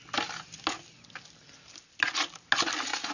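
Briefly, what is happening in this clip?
Top coat plaster being mixed with water in a bucket, nearly at a creamy butter consistency.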